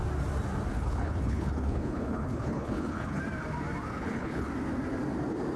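The Incredible Hulk Coaster's steel roller coaster train running along its track, a loud, steady rumble.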